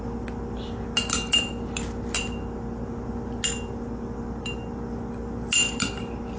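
Metal spoon clinking against a small ceramic bowl while scooping sauce: a string of short, ringing clinks at irregular intervals, the loudest about five and a half seconds in.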